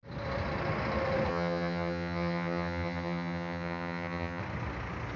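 A large vehicle's engine running steadily, loud and unchanging.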